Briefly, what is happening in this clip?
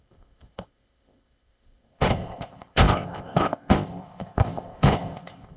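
Several hunters' shotguns firing a rapid volley at a flock of Canada geese coming into the decoys.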